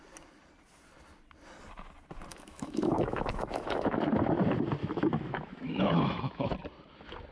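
Loose riverbank rocks clattering and knocking underfoot as someone scrambles down a rocky bank: a dense run of sharp knocks lasting about three seconds, starting about two and a half seconds in, followed by a brief vocal exclamation.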